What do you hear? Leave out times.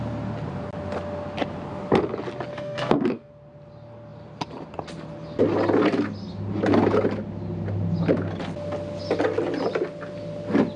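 Plastic drive-on car ramps being set down and shoved into place on asphalt, giving irregular knocks, clatters and scrapes, mixed with footsteps.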